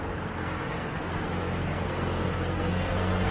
Ambient Ciutat Nit Plasa Mons